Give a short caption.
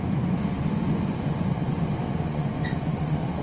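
A NABI 40-SFW transit bus heard from on board: its Cummins ISL9 inline-six diesel and ZF Ecolife automatic transmission run with a steady drone.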